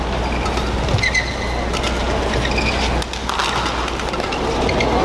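Badminton rally: rackets strike the shuttlecock with sharp clicks, and court shoes squeak briefly on the court mat, over steady arena crowd noise.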